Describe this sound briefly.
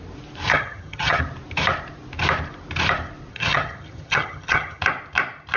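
A chef's knife cutting an onion on a wooden chopping board.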